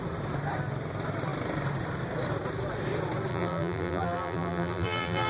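Steady street background noise with faint voices, and a vehicle horn tooting briefly near the end. The audio then cuts out abruptly for a moment.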